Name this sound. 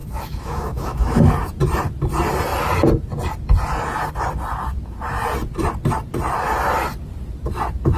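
paintbrush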